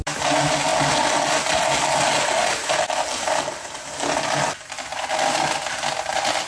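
Hand-cranked drum carder turning, its wire-toothed drums scratching through wool as it is fed in: a steady scratchy rustle with a couple of brief breaks.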